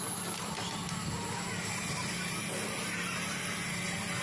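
Workshop machinery running with a steady low hum, and a few sharp metal clicks about half a second to a second in as a steel fork tube is handled.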